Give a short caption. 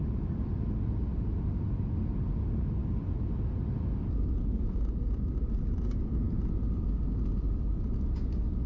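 Jet airliner engine and airflow noise heard inside the passenger cabin: a loud, steady rumble.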